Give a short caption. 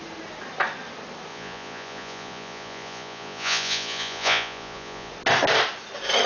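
Copper and aluminium plates clinking and knocking on a glass sheet, with light scraping as they slide over it, dragged by the eddy currents of a large neodymium magnet moved underneath.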